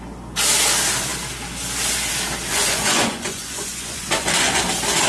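Liquid poured from a steel pot into a hot cast iron skillet, sizzling as it hits the metal and boils up. The sizzle starts suddenly about half a second in and keeps going with swells.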